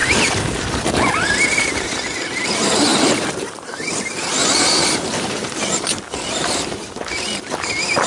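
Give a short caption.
Electric motor of an RC crawler truck whining in short glides that rise and fall in pitch as the throttle changes, over the crunch of its tyres on loose stones.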